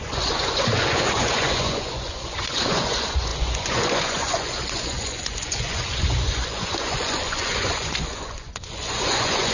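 Small sea waves washing up onto a sandy shore, a noisy rushing that swells and falls every couple of seconds.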